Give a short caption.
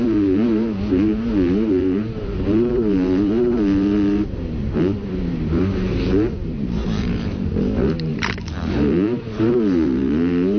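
Motocross dirt bike engines racing, revving up and down over and over as the throttle is opened and shut, with more than one bike heard at once.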